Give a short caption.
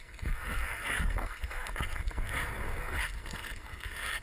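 Underwater sound picked up by a camera mounted on a speargun as a freediver swims along a rocky seabed. It starts as a faint hiss with scattered sharp clicks.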